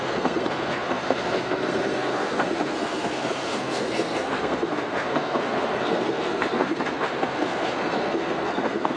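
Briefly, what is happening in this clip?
Long Island Rail Road bilevel passenger coaches rolling past close by, the wheels clattering over the rail joints.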